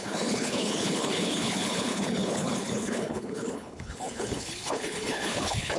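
R/C monster trucks racing on a dirt track: motors and gears whining with a rising whine early on, tires churning dirt, and two sharp clacks in the last couple of seconds as a truck jumps a ramp and lands.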